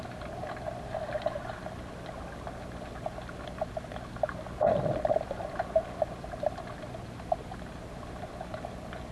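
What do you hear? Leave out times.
Underwater ambience picked up by a camera held under the sea while snorkeling.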